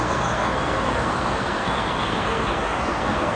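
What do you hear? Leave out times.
Outdoor ambience: a steady low hum of distant road traffic.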